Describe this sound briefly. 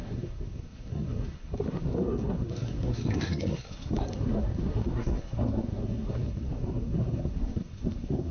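Metal climbing hardware (carabiners and cams racked on a harness) clinking and jangling irregularly with the climber's moves, over a continuous low rumble on the microphone.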